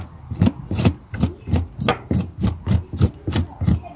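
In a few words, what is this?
knife scraping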